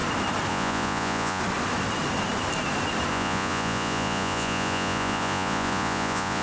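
Steady background noise: an even hiss with a low rumble, and a faint thin tone that comes and goes.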